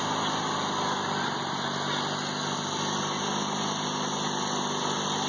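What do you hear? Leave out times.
Vehicle engines running steadily.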